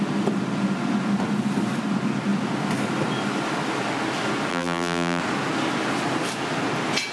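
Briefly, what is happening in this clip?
Steady rushing kitchen background noise.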